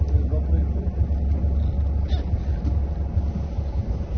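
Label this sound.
boat engine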